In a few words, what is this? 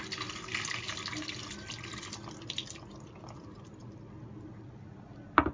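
water splashing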